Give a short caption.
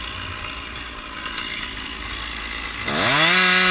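Stihl two-stroke chainsaw idling.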